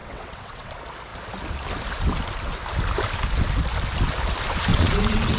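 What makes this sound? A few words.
water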